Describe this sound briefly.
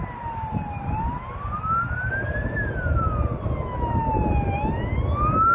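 An emergency-vehicle siren wailing.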